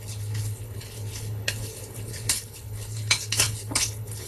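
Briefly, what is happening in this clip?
Metal spoon clinking and scraping against a ceramic bowl while minced chicken is stirred together with its cornflour marinade. The clicks come quick and irregular, over a steady low hum.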